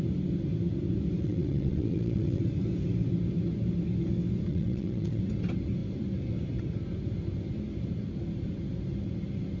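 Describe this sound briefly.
Boeing 777-200ER cabin noise heard from a window seat: a steady low drone with a strong hum from the engines at idle as the airliner taxis slowly onto its stand.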